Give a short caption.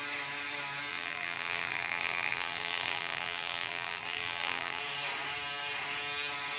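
Braun Series 3 ProSkin 3010s electric foil shaver running with a steady buzzing hum, its cutters moving over beard stubble on the jaw and neck.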